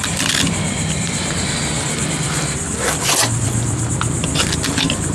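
Fillet knife scraping and cutting along a vermilion snapper on a fiberglass cleaning table. The fish is also handled, giving a few short scrapes and knocks, the loudest about three seconds in, over a steady low background hum.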